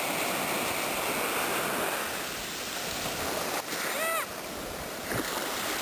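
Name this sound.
ocean surf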